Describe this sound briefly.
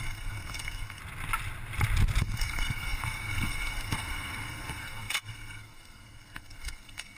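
Enduro mountain bike running fast down a rocky, gravelly trail: a steady rough noise of tyres over stones and the bike rattling.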